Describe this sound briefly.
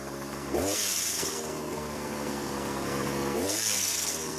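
Petrol hedge trimmer attachment on a pole-saw power unit running, its engine revved up and eased off several times.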